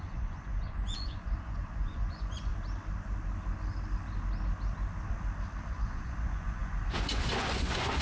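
Scattered faint bird chirps over a low, steady wind rumble. About seven seconds in, a louder rhythmic rustling starts, some three strokes a second.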